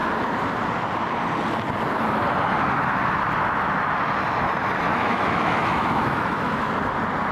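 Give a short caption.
Boeing 777-300ER's GE90 jet engines running at taxi power: a steady rushing noise that swells and eases a little.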